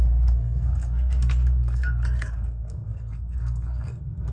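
Eating sounds during a momo eating challenge: scattered clicks and taps, typical of utensils on plates, and chewing, over a steady low hum.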